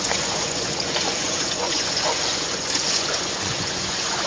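Steady rush of wind on the microphone, with small waves lapping at the shoreline.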